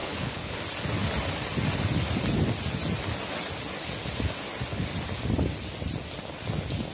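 Steady rain falling on a paved street and parked cars, an even hiss, with uneven low rumbling underneath.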